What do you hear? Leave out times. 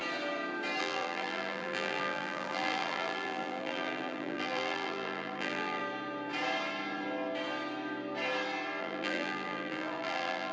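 Full peal of a seven-bell concert in C: the three largest bells swung together in the Treviso style and the four smaller ones swinging freely, all driven electrically.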